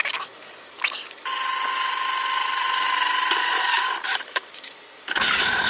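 Power drill with a step drill bit running steadily for about three seconds as it bores an 8 mm hole through the wall of a clear plastic storage container. Brief handling clicks come before and after it.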